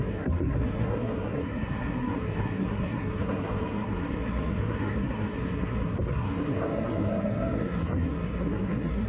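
R143 subway car in motion: a steady rumble and rattle of wheels on the track, with a faint steady whine and a few sharp knocks, near the start, about five and a half seconds in and about seven and a half seconds in.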